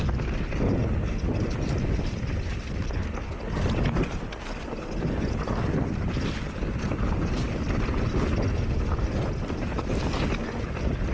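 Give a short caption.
Wind buffeting the microphone while an Ibis Mojo HD4 mountain bike descends a rocky dirt trail at speed: tyres rolling over loose dirt and stones, with frequent knocks and rattles from the bike over bumps.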